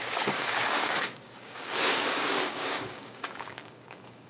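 Gift wrapping crinkling and rustling as a wrapped item is handled and unwrapped by hand, in two stretches of crackly rustling with small clicks, then a few light ticks.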